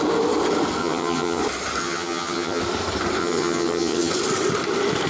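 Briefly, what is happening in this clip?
Plarail toy train (E233 series 6000 Yokohama Line model, new-mechanism motor unit) running on plastic track, its small battery motor and gears whirring steadily.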